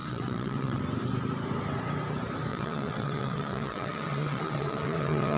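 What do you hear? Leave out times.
Dense rush-hour city traffic on a multi-lane road, a steady wash of engines and tyres from many vehicles.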